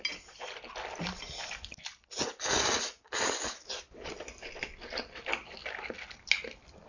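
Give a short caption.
Close-miked eating of instant ramen.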